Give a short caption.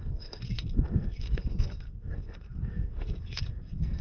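Metal climbing gear clinking and jangling: carabiners and cams on a harness rack knocking together in many small scattered clicks as the climber moves, over a dense low rumble.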